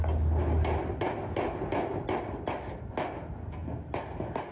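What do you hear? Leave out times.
Hand hammer striking a stainless steel sheet, folding its edges over a steel frame to form a gas stove body.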